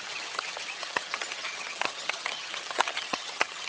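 Rain falling steadily, with scattered sharp ticks of drops striking close by at irregular intervals.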